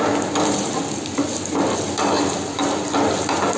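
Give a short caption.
Sliced onions sizzling in oil in a small nonstick frying pan.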